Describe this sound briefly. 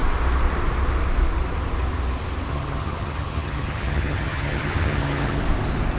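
Road traffic.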